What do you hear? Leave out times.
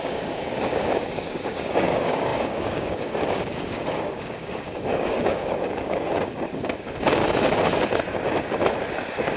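Wind buffeting the microphone of a camera on a moving bicycle, mixed with tyre and traffic noise.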